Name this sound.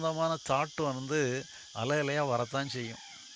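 speech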